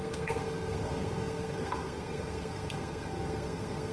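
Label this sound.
room tone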